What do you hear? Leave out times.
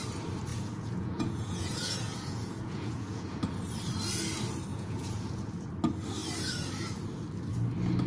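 A white-steel (Shirogami) nakiri blade being stroked back and forth on a wet King 6000-grit finishing water stone.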